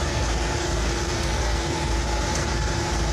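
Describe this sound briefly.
Steady street noise with a constant low rumble and hum from an idling heavy engine.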